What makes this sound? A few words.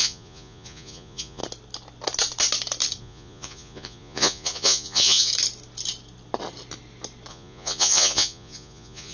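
3D print supports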